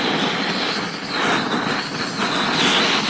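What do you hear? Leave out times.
GrillBlazer Grill Gun propane torch on a 1-pound propane cylinder, blasting a steady, noisy jet of flame.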